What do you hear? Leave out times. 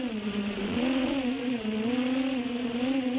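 Onboard sound of a 6-inch FPV quadcopter's brushless motors (Eachine 2407 1850KV on 6S) and props whining, the pitch rising and falling constantly with throttle.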